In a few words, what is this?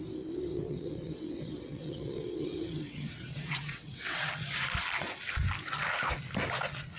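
grass rustling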